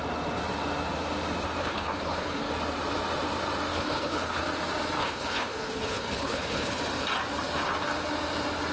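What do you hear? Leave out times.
Hydraulic excavator digging: the diesel engine runs steadily, with a tone that swells and dips now and then as the hydraulics take load.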